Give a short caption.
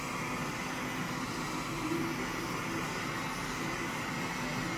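Oxy-fuel torch burning with a steady hiss, its flame played over a strip of silver sheet to soften it by annealing.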